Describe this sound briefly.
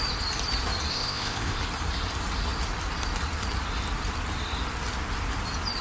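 Small birds chirping in short runs over a steady hiss.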